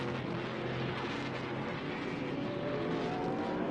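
Race truck's V8 engine running hard on track, its pitch climbing in the second half as it accelerates.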